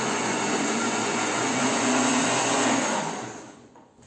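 Countertop blender running at speed, blending fresh herb leaves in a little water, then winding down and stopping near the end.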